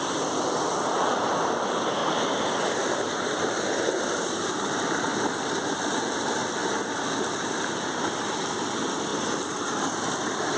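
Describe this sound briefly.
Small waterfall and stream rushing over rocks: a steady, even rush of water.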